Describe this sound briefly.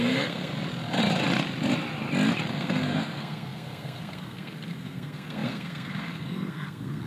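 Off-road enduro dirt-bike engines revving and pulling as riders work through the course, the pitch repeatedly rising and falling with throttle.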